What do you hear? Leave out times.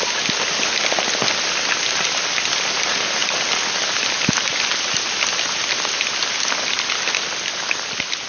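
Snow falling on dry reeds, brush and a wooden boardwalk in a wetland.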